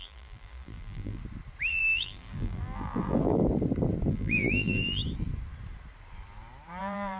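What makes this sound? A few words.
cattle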